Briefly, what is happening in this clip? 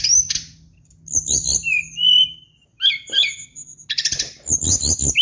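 Brown-chested jungle flycatcher (SRDC, Sikatan Rimba Dada Coklat) singing: a fast, varied run of short high chirps, whistled glides and quick trills with only brief pauses.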